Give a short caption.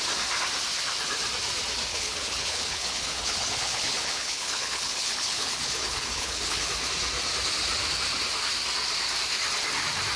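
1950s Hornby clockwork tinplate train running on its track: the wound spring motor and wheels on the rails make a steady whirring, rattling hiss, heard up close from on board.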